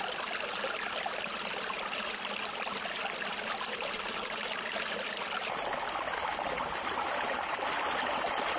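Water running and trickling steadily: irrigation water from a pond flowing through a channel into a rice field. It grows a little louder near the end.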